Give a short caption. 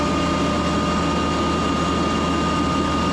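Schramm water-well drilling rig running steadily on its Cat 3406 diesel engine: a deep, unbroken engine drone with a steady high whine over it.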